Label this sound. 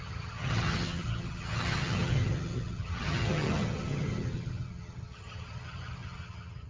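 diesel engine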